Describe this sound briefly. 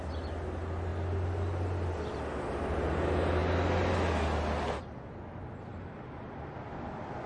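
Cars driving past on a city street in three separate shots.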